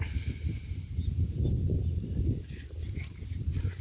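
Low, uneven rumble of wind buffeting and handling noise on a moving action camera's microphone.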